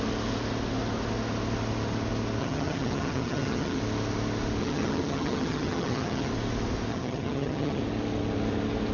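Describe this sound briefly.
Gleaner R72 combine running steadily while harvesting soybeans: a constant engine drone with a low hum and the noise of the machinery.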